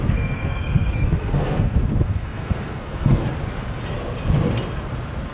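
Wind buffeting the microphone in uneven gusts, with a low rumble. A brief, steady, high-pitched beep or whistle sounds for about a second near the start.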